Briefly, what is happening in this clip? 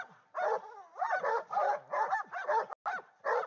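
A pack of Parker hog dogs baying a hog.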